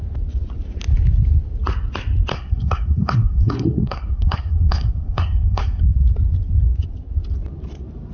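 Short lengths of firewood being split by hand. There is a run of about a dozen sharp knocks, roughly three a second, that stops about five and a half seconds in.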